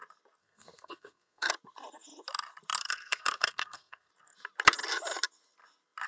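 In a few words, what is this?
pipe fitting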